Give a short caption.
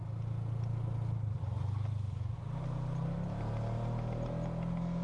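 Side-by-side UTV engine running under way.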